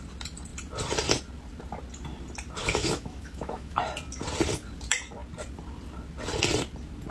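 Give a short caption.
Metal spoon clinking and scraping against a glass bowl as egg-and-greens soup is spooned up.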